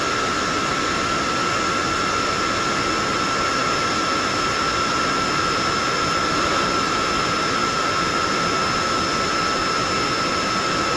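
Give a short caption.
xTool S1 40 W laser cutter running.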